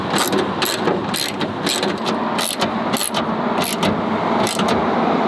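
Ratchet wrench clicking in repeated strokes, about two a second, tightening the nuts on a rear wing's mounting studs from under a car's trunk lid.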